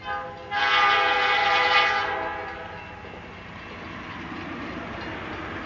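Diesel locomotive air horn: a brief toot, then one long blast that fades out. A rumbling train noise follows and slowly grows louder as the train approaches.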